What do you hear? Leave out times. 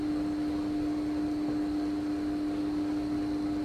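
Steady hum made of one strong low tone with a few fainter fixed tones above it, over a faint hiss.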